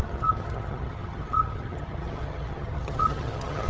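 Touch-confirmation beeps from a 2019 Kia Cadenza's dashboard infotainment touchscreen as its menu buttons are pressed: three short single-pitch beeps, about half a second in, about one and a half seconds in, and just after three seconds, over a steady low hum.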